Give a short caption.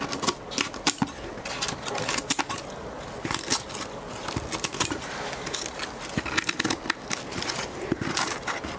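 Scissors cutting through the stiff, dried layers of glued newspaper around the rim of a papier-mâché bin: a quick, irregular series of sharp snips with paper rustling.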